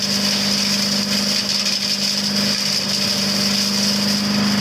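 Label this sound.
wood chipper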